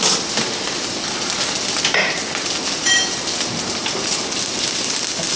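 Smoked chicken wings sizzling and crackling in a hot pan of melted butter and jalapeno pepper-jelly glaze. A sharp clink about two seconds in and a short metallic ring about three seconds in.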